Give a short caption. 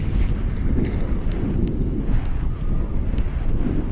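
Wind buffeting the microphone of a camera on a tandem paraglider in flight.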